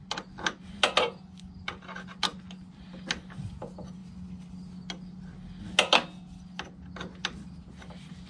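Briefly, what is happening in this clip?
Wrenches clicking and tapping on the clutch cable adjuster and jam nut of a Harley-Davidson as the adjuster is loosened by hand, in irregular small metal knocks, a few of them louder. A steady low hum runs underneath.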